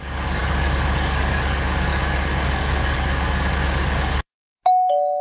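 A vehicle driving, a steady rumble that cuts off abruptly. About half a second later a two-tone doorbell chime sounds once, a high note then a lower one.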